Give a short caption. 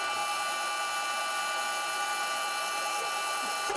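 A few light clicks.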